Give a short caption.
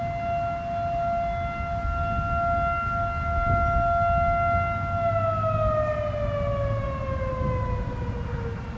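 Federal Signal 2001-SRN electromechanical outdoor warning siren holding a steady alert tone.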